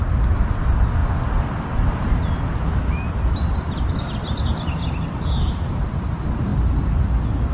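Small birds chirping in the trees: two rapid high-pitched trills, one near the start and one about three-quarters through, with scattered short chirps and whistles between them, over a low steady rumble.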